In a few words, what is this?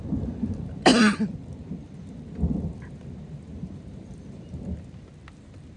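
thunder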